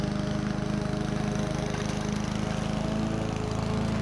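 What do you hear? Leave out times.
Honda self-propelled walk-behind mower's single-cylinder four-stroke engine running steadily under load as the blade mulches buffalo grass, growing gradually louder as the mower comes closer.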